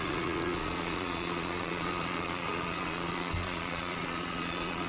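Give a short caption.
Robot vacuum cleaner running steadily with a motor hum.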